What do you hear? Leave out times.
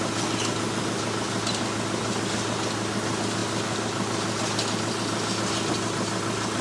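Van engine idling steadily, a constant hum, with a few faint ticks.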